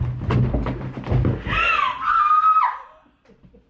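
A woman laughing in short bursts, then letting out one long high-pitched squeal that wavers in pitch and cuts off about three seconds in.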